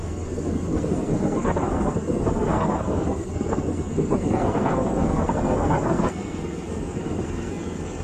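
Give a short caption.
MTZ Belarus walk-behind tractor engine running steadily under way.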